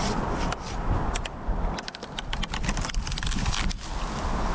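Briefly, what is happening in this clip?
Hand pruning saw rasping through a eucalyptus limb.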